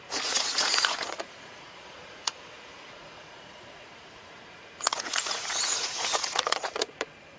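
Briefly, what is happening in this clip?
Car tyre rolling onto small plastic bottles and crushing them on asphalt: three bursts of crackling, crunching plastic, the last trailing off in a run of sharp snaps and pops.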